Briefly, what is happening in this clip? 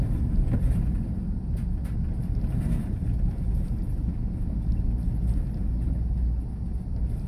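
Car driving slowly, heard from inside the cabin: steady low road and engine rumble.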